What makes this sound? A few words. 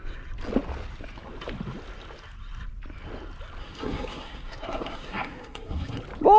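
water splashing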